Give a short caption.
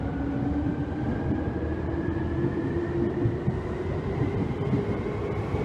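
Seibu 2000 series electric train pulling away, its motors whining in several tones that climb steadily in pitch as it gathers speed, over the rumble of the running train.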